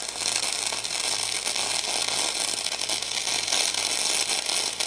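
Shielded metal arc (stick) welding with a 7024 drag rod run electrode-negative (DCEN) at 145 amps: a steady, dense crackling sizzle from the arc as the rod is dragged along the joint.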